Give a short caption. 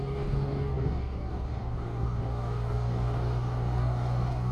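Yamaha XSR900's three-cylinder engine pulling the bike along at a steady speed. Its note sinks slowly.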